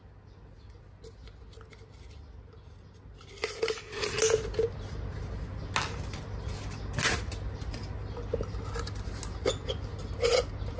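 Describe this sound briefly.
Plastic parts of a portable blender being handled.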